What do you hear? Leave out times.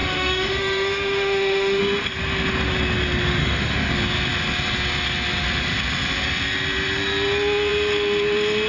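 Sport motorcycle engine running hard under wind rush at speed.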